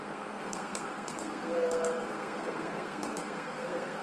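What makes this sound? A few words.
computer clicks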